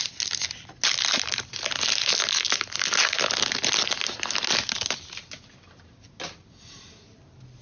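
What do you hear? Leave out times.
A 2020 Topps Update Series baseball card pack's plastic wrapper being torn open and crinkled.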